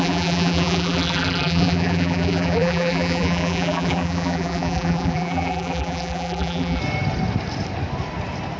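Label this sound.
bus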